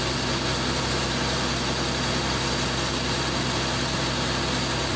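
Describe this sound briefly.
MAN CLA 26.280 concrete mixer truck's six-cylinder diesel running steadily with the truck standing still and its mixer drum turning.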